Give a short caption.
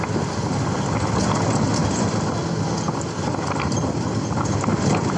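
Running engine, tyre and wind noise of a vehicle driving along a road, heard from inside it.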